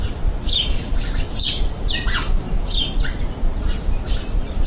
Sound effects > Animals
Subject : Sounds of birds (probably fighting/arguing?) Date YMD : 2025 04 27 15h Location : Gergueil France. Hardware : Zoom H5 stock XY capsule. Weather : Processing : Trimmed and Normalized in Audacity.